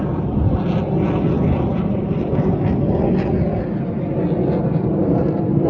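Jet noise from a formation of KAI T-50B jet aircraft flying past overhead: a loud, steady rushing sound that swells slightly near the end.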